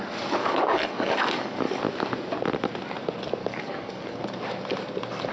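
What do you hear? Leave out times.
Two West Highland White Terrier puppies play-fighting over a toy: scuffling and scattered clicks of paws and claws on a wooden floor.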